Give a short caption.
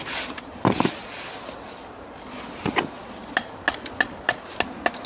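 A fixed-blade knife carving a wooden stick.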